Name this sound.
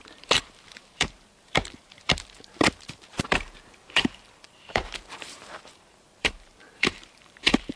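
hand saw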